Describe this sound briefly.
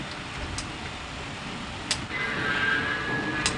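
Pliers clicking against copper wire as wires are twisted into a splice in a junction box: a handful of sharp, separate clicks over a steady background noise.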